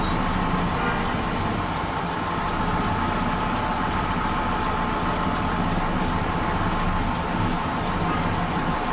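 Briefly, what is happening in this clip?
Tour bus running on the road, heard from inside its cabin: a steady engine drone over road rumble.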